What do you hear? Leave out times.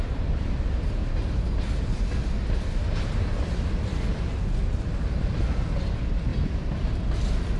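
Freight train cars (boxcars and covered hoppers) rolling past close by: a steady heavy rumble of steel wheels on rail, with scattered sharp clicks as the wheels pass over rail joints.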